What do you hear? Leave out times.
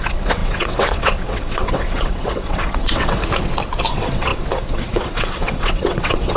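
Close-up mouth sounds of a person eating spicy stir-fried small octopus.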